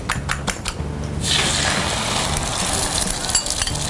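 Beaten egg poured into a hot oiled frying pan: a few sharp clicks of a utensil, then a sudden sizzle about one and a half seconds in that keeps going as the egg starts to fry.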